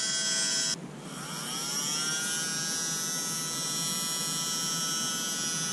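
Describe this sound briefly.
Small brushed DC motor from a Panasonic EY503 cordless screwdriver running with a high whine.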